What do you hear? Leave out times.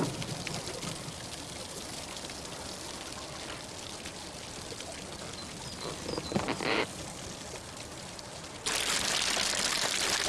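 Water poured from a watering can running through white plastic pipes and splashing out of their open ends.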